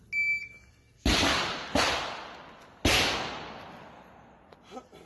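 A shot timer's start beep, one high tone about half a second long, then three gunshots, the first two about 0.7 s apart and the third about a second later. Each shot rings out with a long echoing decay, and a fourth shot comes right at the end.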